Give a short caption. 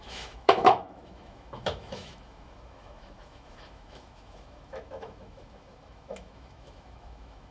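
Spanner clinking and scraping against a stubborn, overtightened shock absorber mounting nut as it is worked loose a little at a time: scattered light clicks with a few sharper clanks.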